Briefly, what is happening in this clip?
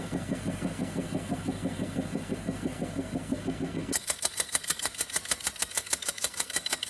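Vermeer Hole Hammer pneumatic piercing tool running in reverse, a rapid even train of hammer blows as it backs out of its bore.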